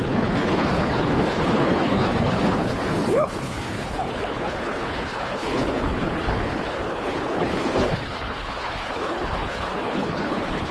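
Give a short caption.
Loud, steady rushing of whitewater around an open canoe running a rapid with big standing waves, heard from a camera mounted in the canoe, with wind buffeting the microphone.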